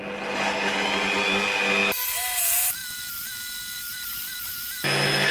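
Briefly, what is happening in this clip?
Pillar drill spinning a wire cup brush, with the oil can's metal parts held against it to clean them: three stretches of brushing.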